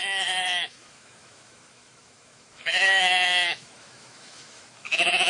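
Sheep bleating: three quavering bleats, each under a second long, about two and a half seconds apart, with a faint hiss between them.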